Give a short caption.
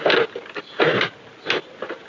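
Plastic knitting machine handled by hand: hooks lifted and yarn wrapped on a Sentro 48 circular knitting machine.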